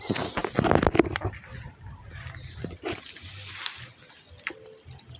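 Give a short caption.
A steady high-pitched insect drone with scattered faint rustles and clicks.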